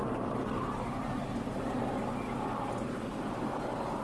Culver Brook Exeter UK - Culver Brook and Helicopter
This recording was made using a Zoom H4N. The recorder was positioned on the footbridge near the weir. The nature sounds were overlaid by a military helicopter passing overhead. This recording is part of a series of recordings that will be taken across the landscape, Devon Wildland, to highlight the soundscape that wildlife experience and highlight any potential soundscape barriers that may effect connectivity for wildlife.